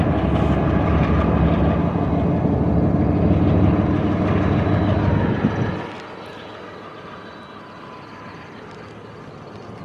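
Union Pacific diesel locomotives passing close by: a loud engine and wheel rumble. A little past halfway the last locomotive passes and the sound drops suddenly to a quieter rumble that fades as the train moves away.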